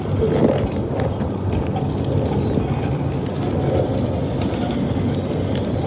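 Large-scale model diesel switcher locomotive running along garden railway track with a tank car, giving a steady low hum with light scattered clicks from the wheels on the rails.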